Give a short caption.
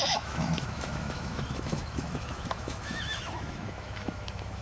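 Lipizzaner horses running as a herd, a scatter of hoofbeats on turf.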